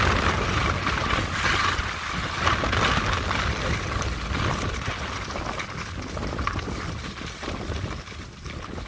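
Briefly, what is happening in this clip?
Skis hissing and scraping over spring snow on a downhill run, swelling and fading with the turns, with wind rumbling on the microphone.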